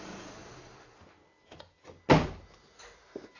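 2012 VW Passat 2.0 diesel engine idling steadily without its auxiliary drive belt, free of the earlier ticking because the seized AC compressor is no longer driven, then shut off about half a second in. About two seconds in comes a single loud thud of a car door closing, with a few light clicks.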